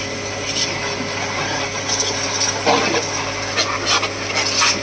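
Electric high-pressure washer pump running with a steady hum while its water jet hisses and spatters against a tractor canopy, washing the mud off. A short pitched sound cuts in about three seconds in.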